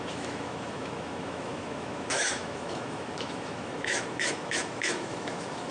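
Drawing pencil scratching across paper: one longer stroke about two seconds in, then four short strokes in quick succession about a second and a half later, over a steady low hiss.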